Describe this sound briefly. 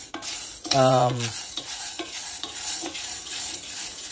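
Raw green coffee beans stirred with a metal spoon in a metal skillet on a gas stove early in a pan roast, a continuous rattling scrape of beans and spoon against the pan.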